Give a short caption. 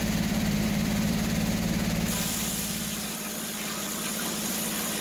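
Circular sawmill running, its large head saw spinning as oak is fed through it and sawn into boards.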